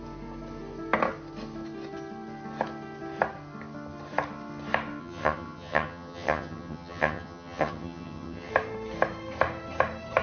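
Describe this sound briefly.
Kitchen knife chopping carrot into cubes on a bamboo cutting board.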